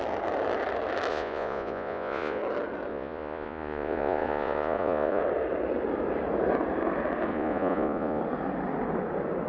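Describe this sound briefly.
Mitsubishi F-2's single General Electric F110 turbofan at full afterburner during takeoff and climb-out: a loud, continuous jet roar laced with sharp crackling.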